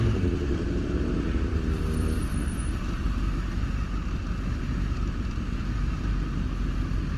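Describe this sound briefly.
Sport motorcycle engine running in city traffic, its pitch easing down as the bike slows.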